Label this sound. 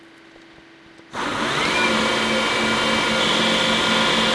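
lathe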